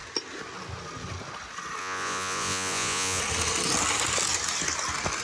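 Model train's electric motor and wheels running along the track. It grows louder as the train comes near and passes, then eases off, with a few light clicks.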